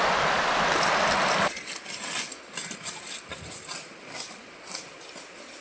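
Steady rushing noise that cuts off suddenly a little under one and a half seconds in. It is followed by faint, irregular footsteps on a path.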